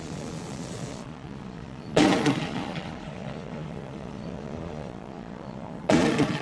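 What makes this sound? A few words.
explosion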